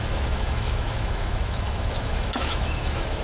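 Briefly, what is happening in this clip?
Steady low background rumble.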